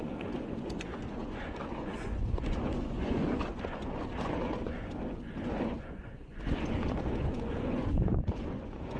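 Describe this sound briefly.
Mountain bike riding fast down a dirt and gravel trail: a steady rumble of tyres on the ground, broken by frequent short knocks and rattles over bumps, with wind buffeting the microphone.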